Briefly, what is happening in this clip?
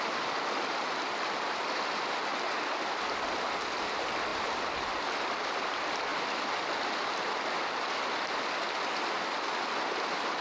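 Rushing river water.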